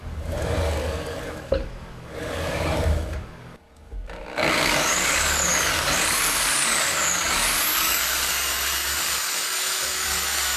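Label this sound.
electric drill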